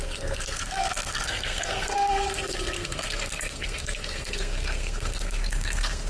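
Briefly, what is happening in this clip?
Tap water running and splashing into a plastic measuring cup.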